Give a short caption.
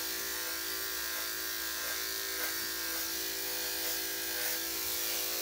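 Electric dog grooming clippers with a #7 blade running with a steady, even hum, the blade freshly oiled. A few faint clicks come through as the clippers work through the coat.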